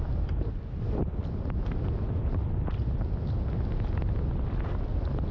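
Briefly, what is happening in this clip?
Wind buffeting the microphone of a skier's camera during a downhill run, a steady rumble over the hiss of skis sliding on snow.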